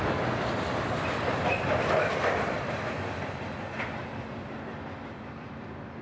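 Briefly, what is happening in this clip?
Loaded ballast hopper cars rolling over a steel railway bridge.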